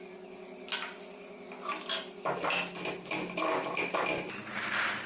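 Roasted hyacinth-bean seeds rattle out of a steel bowl onto a stone grinding slab. Then, from about two and a half seconds in, a run of sharp crackles and knocks as a stone roller crushes them to split off their husks.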